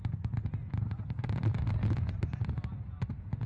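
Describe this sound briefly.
Fireworks barrage: many shells bursting in quick succession, a dense run of sharp bangs and pops over a continuous low rumble of booms.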